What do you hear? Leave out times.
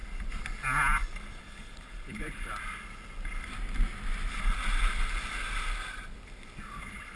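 Snow hissing and scraping under the camera wearer's edges while riding down a piste, swelling and fading with each turn.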